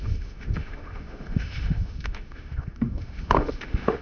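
Wind rumbling on the microphone aboard a fishing kayak, with scattered light knocks against the boat and one louder knock about three and a half seconds in.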